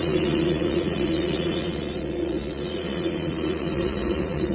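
Gravity-feed airbrush spraying paint in a continuous steady high hiss, over a steady low hum.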